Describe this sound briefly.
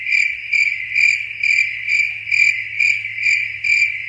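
An insect chirping.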